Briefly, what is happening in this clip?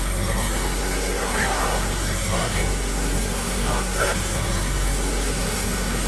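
12 kW Northern Lights diesel generator running steadily, heard close up beside its newly replaced raw water pump.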